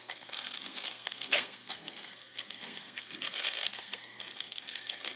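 Milo powder sachet crinkling as it is handled and torn open, with irregular rustles and crackles and a denser patch about three and a half seconds in.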